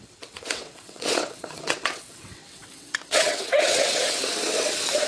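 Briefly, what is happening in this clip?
The electric drive motors of a toy RC stunt dog whirring steadily as it rolls on its wheels across a concrete floor.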